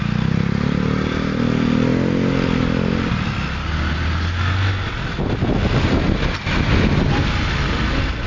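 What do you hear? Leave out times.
Motorcycle engine pulling away from a stop.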